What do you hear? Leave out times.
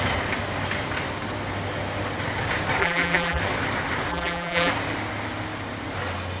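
Excavator's diesel engine running steadily at demolition work.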